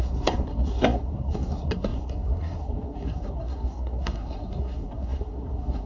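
A spatula scraping chocolate cake batter out of a mixing bowl, with a few light clicks in the first couple of seconds and fainter scraping after.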